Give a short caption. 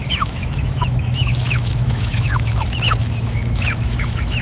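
A flock of free-ranging chickens clucking as they forage, many short calls scattered throughout over a steady low background rumble.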